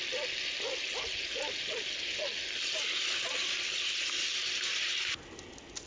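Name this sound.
sizzling food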